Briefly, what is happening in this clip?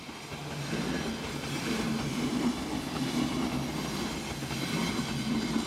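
Saltsjöbanan C10/C11 electric multiple-unit train passing close by, its wheels running over the track with a steady hum.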